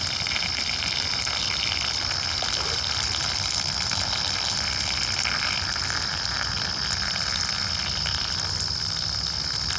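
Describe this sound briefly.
Steady, high-pitched insect chorus of summer insects such as crickets or cicadas.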